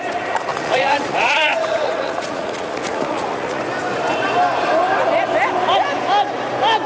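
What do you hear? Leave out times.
Players' voices shouting and calling to one another across an outdoor field hockey pitch, with a few sharp clacks of stick on ball.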